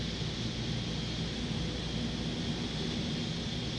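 Steady drone of a Boeing B-29 Superfortress's four Wright R-3350 radial engines and propellers, heard from inside the cockpit in flight, with a thin high steady whine running over it.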